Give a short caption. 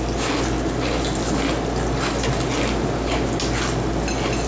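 Mealtime table sounds: scattered light clinks and taps of cutlery and plates, with low handling noise between them.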